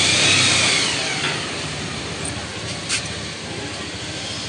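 A vehicle passing on a nearby road, its noise fading after about a second and a half with a faint falling whine, then a lower steady traffic haze. One sharp click about three seconds in.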